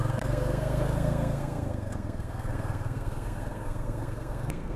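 Royal Enfield Meteor 350's single-cylinder engine running close up under way. Its note rises a little over the first couple of seconds, then settles.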